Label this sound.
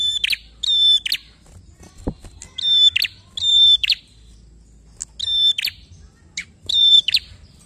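prenjak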